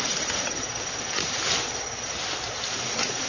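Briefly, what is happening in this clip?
A steady, high-pitched insect trill.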